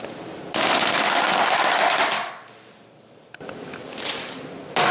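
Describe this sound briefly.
Wind-up flying bird toy released.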